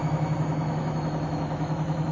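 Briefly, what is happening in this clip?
Front-loading washing machine on a 1600 rpm spin, the drum turning fast. It gives a steady low hum with a fast, even throb and a high motor whine that drifts slightly lower.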